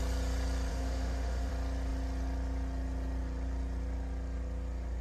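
Ariens RapidTrack Platinum 28" SHO two-stage snowblower's single-cylinder engine running steadily, growing slightly quieter over the few seconds.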